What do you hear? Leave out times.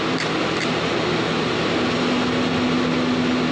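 A needle file scraping the edges of a piston ring in a few short, faint strokes, roughly in pairs, deburring the ring after its gap has been filed.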